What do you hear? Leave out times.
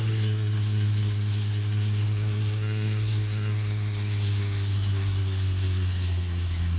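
Antique tractor engine working hard under the load of a pulling sled.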